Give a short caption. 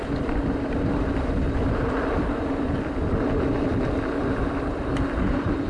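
Mountain bike rolling fast down a dirt track: tyres on dirt and loose gravel with wind buffeting the microphone. A steady hum runs underneath, and the noise swells on faster stretches.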